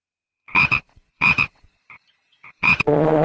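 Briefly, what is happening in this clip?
A frog giving about six short, clipped croaks at irregular intervals.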